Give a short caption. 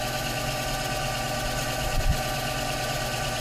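A small lathe spins a pool cue with a steady motor whine and hum while the cue tip is trimmed flush with the ferrule by hand with a blade.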